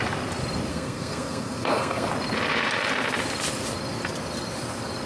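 Distant fireworks going off, with one sharp bang about one and a half seconds in and a few fainter pops later.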